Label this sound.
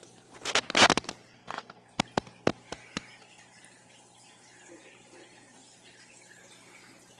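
aquarium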